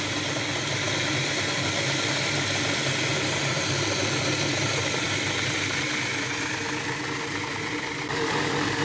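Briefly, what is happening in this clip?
Sammic CK-38V food processor's 8-quart emulsifier running at speed 3 (900 RPM), its blade churning a batch of product with a steady whir.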